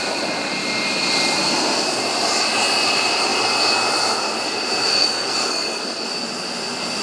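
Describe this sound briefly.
B-1B Lancer bomber's General Electric F101 turbofan engines running at low taxi power: a steady high whine over a rushing jet noise, swelling and easing slightly as the bomber moves past.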